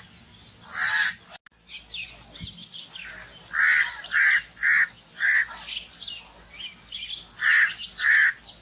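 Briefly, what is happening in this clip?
Crow cawing: short, harsh caws in bunches of two to five.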